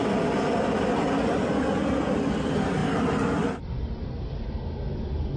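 LPG-fed gas torch burning with a steady rushing flame noise. About three and a half seconds in it turns quieter and duller.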